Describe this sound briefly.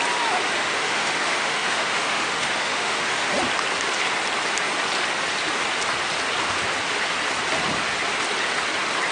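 Steady rain falling on a soggy lawn, puddles and a wet paved path, with occasional louder single drops ticking.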